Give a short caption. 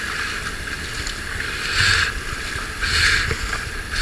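Rushing white water of a river rapid heard from a kayak.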